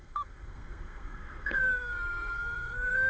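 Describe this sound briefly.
A paragliding variometer sounding, its pitch following the rate of climb or sink: a few short beeps.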